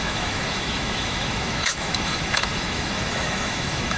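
Steady outdoor background noise, broken by two sharp clicks a little under a second apart about two seconds in.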